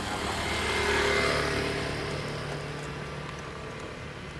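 Airbus A320 jet airliner at takeoff thrust passing overhead: the engine sound swells to a peak about one and a half seconds in, then slowly fades as the plane climbs away.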